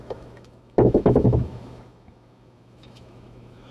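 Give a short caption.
Cordless driver running in a screw that holds a robot vacuum's side brush.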